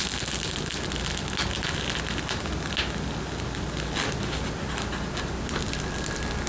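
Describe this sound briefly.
A freshly baked bagel being torn apart by hand.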